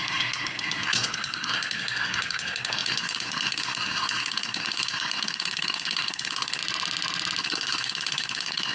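High-voltage sparks from a Model K Ford Holley magneto and coil snapping across an air gap of about an inch. A few separate cracks come first, then they quicken about two and a half seconds in into a fast, even snapping.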